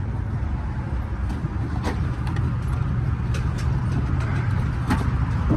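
Old Chevy pickup's engine idling with the hood open: a steady low rumble with a few faint clicks. The truck is running poorly and keeps threatening to cut off.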